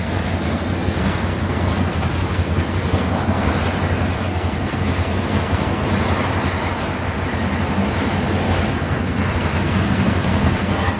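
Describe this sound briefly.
Loaded coal cars of a long freight train rolling past, with a steady rumble of steel wheels on the rails.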